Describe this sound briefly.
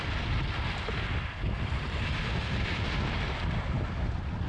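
Small waves washing up over a pebble shore and draining back through the stones.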